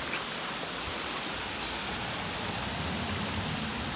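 Steady rushing of a small decorative waterfall spilling over rocks into a fountain pond.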